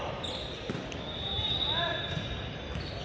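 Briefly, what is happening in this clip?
A volleyball rally in a large, echoing gym.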